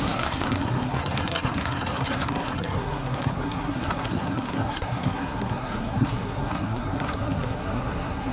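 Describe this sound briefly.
Heavy rain falling on a moving car, heard from inside the car along with tyre and road noise.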